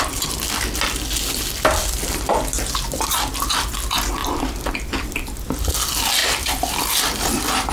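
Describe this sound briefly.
Close-miked chewing and crunching of a crispy Cheetos-coated cheese stick and fried chicken.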